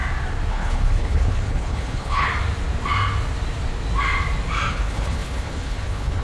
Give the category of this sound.
Soundscapes > Urban